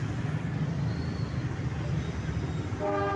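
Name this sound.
locomotive horn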